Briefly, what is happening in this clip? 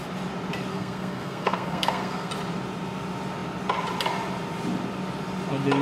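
A few sharp metallic clicks and knocks as parts of a hand-cranked flywheel meat slicer are handled and wiped during cleaning.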